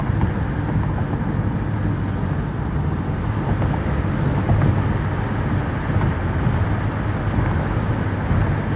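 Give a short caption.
Car travelling at motorway speed: steady low road rumble with tyre and wind noise.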